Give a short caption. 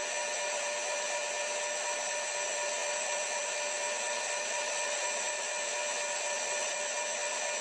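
A few clicks and knocks as the head of an electric stand mixer is lowered into place.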